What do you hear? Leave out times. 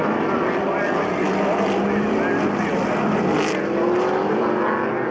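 A field of World Challenge race cars accelerating away at the race start, many engines revving and shifting up together in overlapping rising sweeps.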